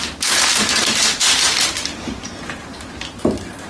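Baking paper rustling and crinkling under hands as it is pressed flat on a tray, in several bursts over the first two seconds, then fading to faint handling noise with a light knock near the end.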